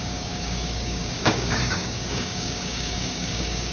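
Steady hiss of a gas burner and a pan of olive oil in which anchovies are being stirred to melt them, with one sharp knock about one and a half seconds in.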